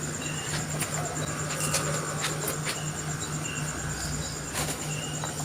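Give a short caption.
Night insects chirring: a faint, steady, high-pitched pulsing trill, over a faint low hum.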